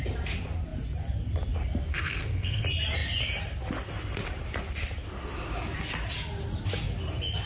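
Handling noise from a used 1/2-inch pneumatic impact wrench being turned over by hand on concrete: scattered light clicks and knocks as its trigger and forward-reverse switch are worked, with a few sharper taps about three and a half to four and a half seconds in.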